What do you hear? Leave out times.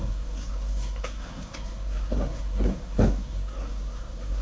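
Handling knocks as an aluminium-alloy intercom door station panel is moved and stood upright on the table.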